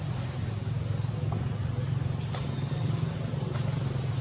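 A steady low motor hum, with a few faint clicks over it.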